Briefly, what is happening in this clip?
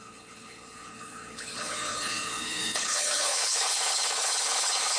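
Cordless Dremel rotary tool drilling a hole through the plastic deck of a model kit.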